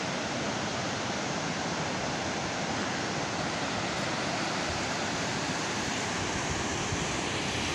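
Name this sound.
river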